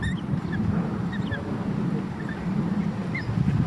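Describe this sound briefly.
Eurasian coot chicks giving short, high peeping calls over and over while the family feeds, over a steady low background noise.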